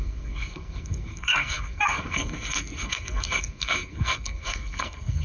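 Young French bulldog puppies giving two short, high squeaks that fall in pitch, about a second and a half and two seconds in, amid faint small clicks.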